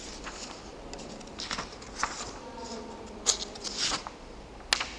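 A few soft clicks and rustles over a low, steady background hiss.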